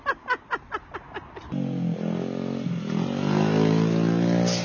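A person laughing in quick short bursts, then an abrupt switch to a small motorbike's engine running, its pitch wavering up and down as the throttle changes.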